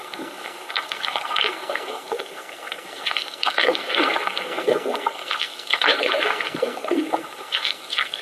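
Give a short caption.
A canoe paddle sweeping through calm lake water in irregular strokes.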